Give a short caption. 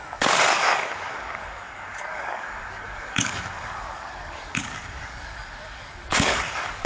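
Consumer 1.4G fireworks going off.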